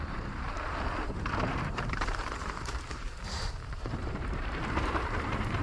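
Wind buffeting the microphone of a helmet-mounted action camera during a downhill mountain-bike run, over a steady rumble and scattered rattles and clicks from the bike on rough trail.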